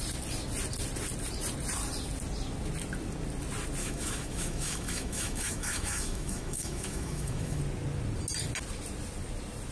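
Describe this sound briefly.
Kitchen knife slicing and scraping through raw meat on a plastic cutting board: a run of faint cutting strokes.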